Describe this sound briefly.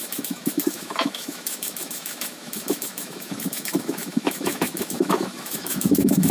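Vegetable peeler scraping along carrots in quick, faint, repeated strokes, with a few louder knocks now and then.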